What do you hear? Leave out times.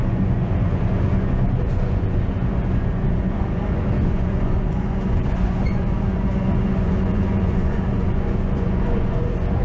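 Scania K230UB bus on the move, heard from inside the passenger cabin: the rear-mounted diesel engine's steady drone mixed with road and body noise.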